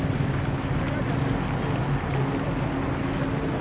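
Muddy floodwater rushing steadily over the ground, with a low steady hum underneath.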